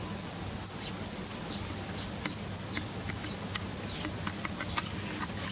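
Eurasian tree sparrow chirping: short, high peeps scattered at irregular intervals, over a faint steady low hum.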